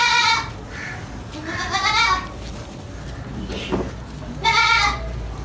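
Gulabi goat kids bleating: three loud calls, the second rising in pitch, with fainter calls between them.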